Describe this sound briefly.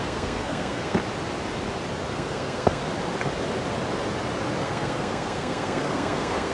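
Steady rush of falling water from a nearby waterfall, an even unbroken noise.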